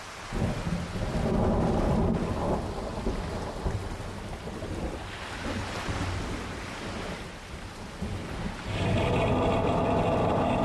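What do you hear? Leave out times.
Thunderstorm ambience of rain with rolling thunder rumbles.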